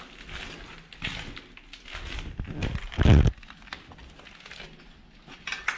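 Footsteps crunching on grit and debris on a concrete floor, with one loud low thump about three seconds in and a few sharper crackles near the end.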